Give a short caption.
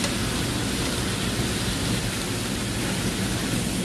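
Sliced pork and offal sizzling steadily on a large hot pan.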